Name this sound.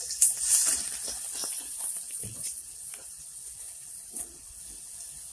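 frying garlic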